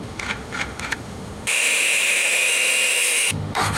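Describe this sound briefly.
Steel pipes clanking and ringing as they are handled.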